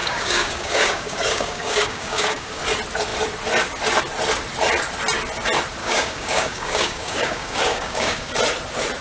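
Traditional Nepali wooden churning stick (madani) spun back and forth in a pot by a pulled rope, churning curd: a steady rhythmic swishing rub, about two strokes a second.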